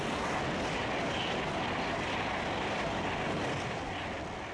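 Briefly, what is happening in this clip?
Class 390 Pendolino electric train passing at speed.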